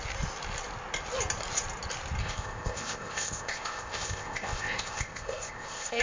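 Peanuts being dry-roasted in a stainless steel pan and stirred with a wooden spatula: the nuts rattle and scrape against the metal in a steady stream of small clicks. A voice speaks briefly near the end.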